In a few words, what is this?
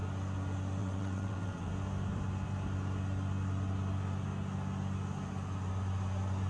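excavator engine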